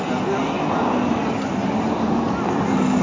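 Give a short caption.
Turbine engine of an Unlimited hydroplane running at racing speed, a steady jet-like rush over a low hum, growing louder as the boat draws nearer.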